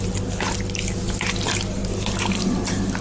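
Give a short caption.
A hand squishing and kneading raw beef pieces in wet spice paste.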